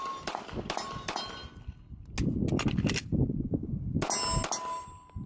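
Pistol shots on steel targets, each shot followed by the ringing clang of the hit plate. A fast string of about five shots, a pause with a few fainter cracks around two seconds in, then two more shots and rings about four seconds in. The string ends in a stoppage that the shooter suspects comes from the magazines.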